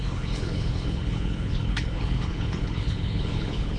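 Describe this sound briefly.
A steady low motor hum, even throughout, with a few faint clicks over it.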